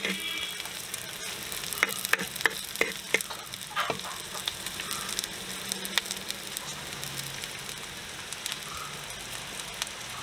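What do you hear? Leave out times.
Sliced onions and green chillies sizzling in hot coconut oil in a clay pot as they are stirred.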